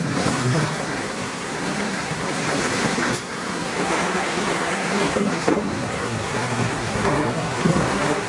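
Water gushing and splashing as the steam beam engine's pump lifts it from the well into a cast-iron cistern and troughs, a loud steady rush.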